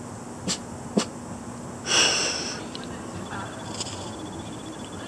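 A dog snorts once, a short breathy huff about two seconds in, the loudest sound here. Just before it come two sharp clicks.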